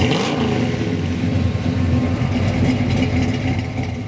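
A loud vehicle engine revving, cutting in suddenly and holding steady.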